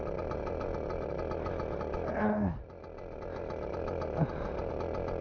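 Small engine of a children's mini motorcycle running under way. Its note drops briefly a little after two and a half seconds in, then picks up again. The rider takes this running as a sign that something is not right with the bike.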